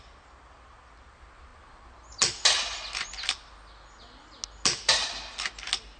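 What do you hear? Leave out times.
FX Dreamline .30-calibre PCP air rifle.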